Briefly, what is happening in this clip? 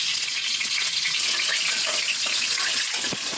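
Chopped onion and garlic sizzling in hot oil in a stainless steel pan, with a utensil stirring them and tapping and scraping against the pan several times.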